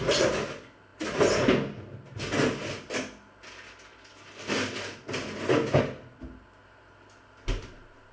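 Kitchen handling noises: several short bouts of rustling and scraping while someone works at the stove, then a single sharp knock about seven and a half seconds in.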